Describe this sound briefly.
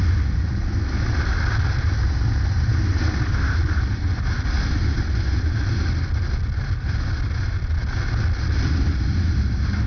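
Yamaha Ténéré adventure motorcycle riding at steady road speed: engine drone with wind rushing over the microphone.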